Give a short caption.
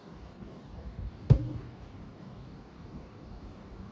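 Logs being shifted off a log wall: faint low thumps.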